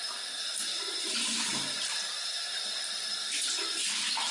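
A cold tap running into a sink while water is splashed onto the face to rinse after a shave, with two louder splashes, about one and a half seconds in and again near the end.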